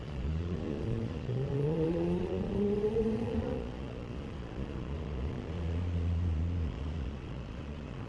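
A motor vehicle's engine rising in pitch as it accelerates for about three seconds, then settling to a low steady hum, over a constant background hiss.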